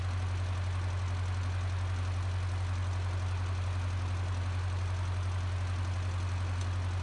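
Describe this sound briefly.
Small antique tractor's engine idling steadily with a low, even hum.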